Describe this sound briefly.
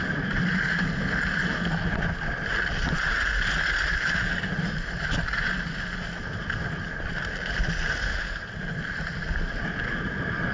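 Skis hissing and scraping over groomed snow during a downhill run, with wind rushing over the microphone.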